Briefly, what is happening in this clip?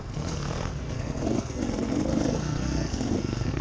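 Off-road dirt bike engine revving up and down as it is ridden hard over a rough trail, heard from a helmet-mounted camera.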